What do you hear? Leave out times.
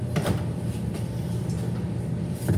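Kitchen clatter.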